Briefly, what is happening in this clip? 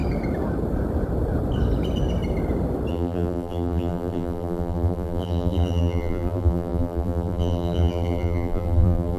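Steady low outdoor rumble with wild birds calling.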